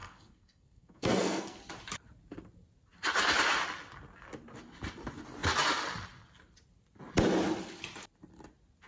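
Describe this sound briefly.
Filled balloons cut open with a craft knife over a glass bowl.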